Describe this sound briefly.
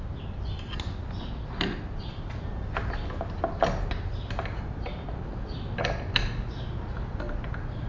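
Steel chainsaw chain and a bench-mounted rivet spinner being worked by hand: irregular clicks, rattles and light knocks as the links are set in the tool and its crank is turned.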